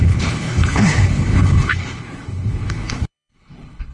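A man's whooping, laughing call over low rumbling noise, cut off abruptly about three seconds in.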